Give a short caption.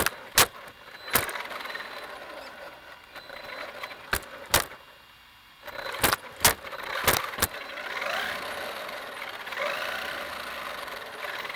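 RC car with loud, irregular knocks and clatter, about a dozen sharp hits spread unevenly.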